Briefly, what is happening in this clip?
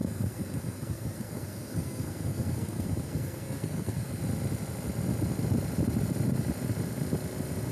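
Motorcycle engine running at road speed under heavy wind rush and buffeting on the microphone.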